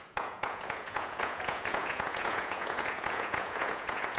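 Audience applause: a few separate claps at first, filling out within about a second into steady, dense clapping.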